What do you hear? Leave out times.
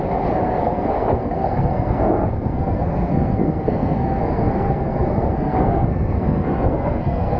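Steady wind rumble on the microphone of a camera riding on a moving underbone moped, with the small motorcycle's engine running underneath.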